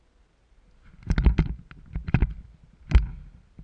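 Close rustling and knocking of paragliding gear being handled, in three bursts about a second apart, with a low rumble under each.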